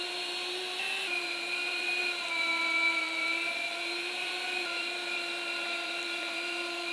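Electric meat grinder running as beef chunks and fat are pushed through it and come out as mince, with a steady motor whine. Its pitch steps down a little about a second in.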